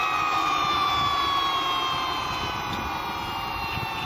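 Handmade jet engine winding down: its compressor whine of several tones falls steadily in pitch over a rush of air, and the whole sound slowly fades.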